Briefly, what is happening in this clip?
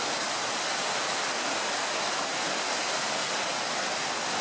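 Ocean surf churning and crashing in a narrow rocky inlet: a loud, steady rush of foaming white water.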